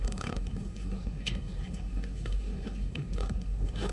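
Close mouth sounds of someone chewing food, with a few short clicks and scrapes of a plastic spoon in a foam takeout box, over a steady low hum.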